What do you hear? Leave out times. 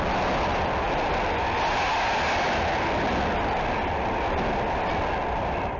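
Passenger train approaching and passing at speed on an electrified main line.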